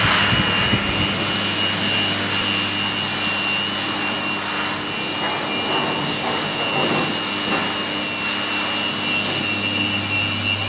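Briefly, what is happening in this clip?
Powered-on 1500 W fiber laser welding machine running, its cooling unit giving a steady whirring with a thin high whine over a low hum.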